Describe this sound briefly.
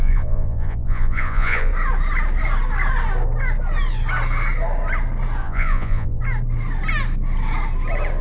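A flock of wild parrots squawking.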